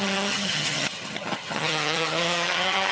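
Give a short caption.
MG Metro 6R4 rally car's engine pulling hard under full throttle.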